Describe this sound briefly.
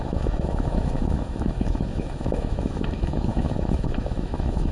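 Bubbling lava ambience: a steady low rumble with thick bubbles popping at irregular moments throughout.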